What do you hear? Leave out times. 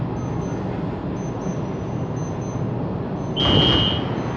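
Inside the cabin of a CSR Zhuzhou 'AMY' LRT car: the steady hum of the train standing at a platform.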